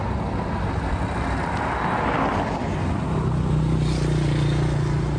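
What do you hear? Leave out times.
Road traffic.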